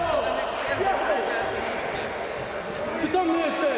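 Basketball game being played on a gym court: sneakers squeaking briefly and repeatedly on the floor and a ball bouncing, with people talking around it.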